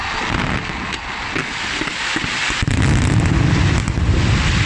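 Fireworks firing: a string of separate sharp reports as comets launch, then about three seconds in a louder, continuous barrage of many shots going off together.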